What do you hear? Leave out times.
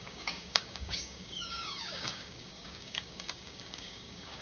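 Skillet of turkey sausage and vegetables simmering with a faint steady sizzle, under scattered light clicks of kitchen utensils. A couple of louder clattering scrapes stand out.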